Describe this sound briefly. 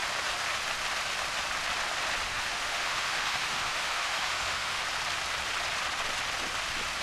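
Sugarcane field burning.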